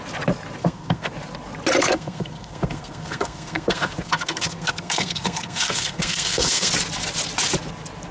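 Silicone spatula spreading and smoothing mashed potato in a glass baking dish: irregular soft taps and clicks, a louder knock about two seconds in, and a stretch of scraping from about six to seven and a half seconds.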